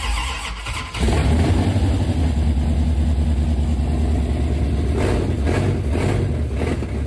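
Chrysler 440 big-block V8 cranking, catching about a second in, then running loud and steady on gasoline poured straight into the carburetor, with no fuel in the tank to feed it.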